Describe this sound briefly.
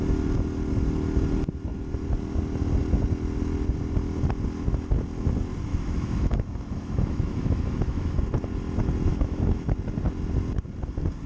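Honda Varadero 125 V-twin motorcycle engine running under way, its note rising and falling several times with the throttle and gears, over wind rumble on the microphone.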